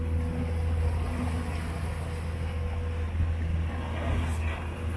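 Mercury 3.4-litre V6 four-stroke outboard running steadily with the boat under way, a smooth low hum over the rush of the wake, with a brief splash of spray near the end. The engine is quiet and free of vibration.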